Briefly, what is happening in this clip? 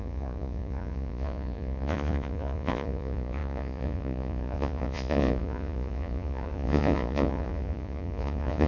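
Labrie Expert Helping Hand automated arm on a CNG Mack LEU garbage truck lifting a recycling cart and dumping it into the hopper, with repeated loud bangs as the cart is shaken and its contents fall in, over the steady running of the truck's engine and hydraulics.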